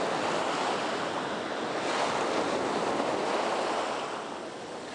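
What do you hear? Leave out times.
Small ocean waves breaking and washing up a sandy beach at the water's edge, with wind on the microphone.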